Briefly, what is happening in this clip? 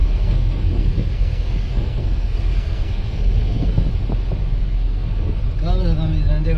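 Engine and road noise inside the cab of a moving Mahindra Bolero pickup.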